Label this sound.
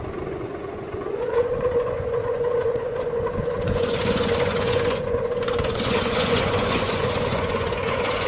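wood lathe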